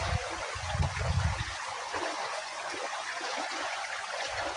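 Shallow creek running steadily, an even rush and trickle of water. A few soft low thumps come in the first couple of seconds.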